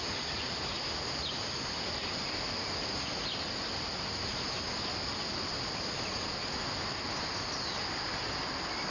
桃米巷, 桃米里, Puli Township - Birds singing
Birds singing, Traffic Sound
Zoom H2n MS+XY